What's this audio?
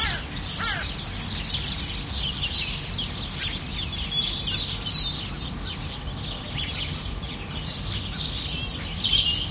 amb - outdoor birds crows
ambience, ambiance, ambient, soundscape, nature, galiza, field-recording, crows, outdoor, birds